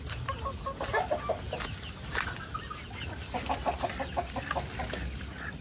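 Chickens clucking in short calls, with a quick run of clucks near four seconds in.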